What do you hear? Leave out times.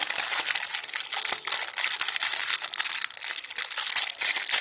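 Thin clear plastic packaging bag crinkling and rustling as it is handled and pulled open by hand, almost without let-up.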